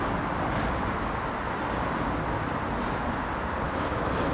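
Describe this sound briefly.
City street traffic.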